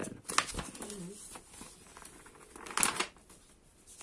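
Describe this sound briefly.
Glossy magazine pages being turned and handled: a few short paper rustles.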